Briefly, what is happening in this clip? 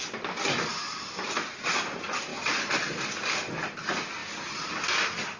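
Small plastic toy trucks clattering, knocking and scraping together as a toddler handles and pushes them.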